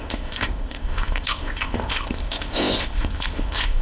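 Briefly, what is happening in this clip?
Close-miked chewing of fatty red-braised pork belly: a steady run of short, wet mouth clicks.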